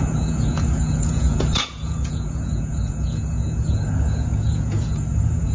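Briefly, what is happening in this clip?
Jasper being pressure-flaked with a copper-tipped flaker: a few sharp clicks as flakes snap off the stone's edge.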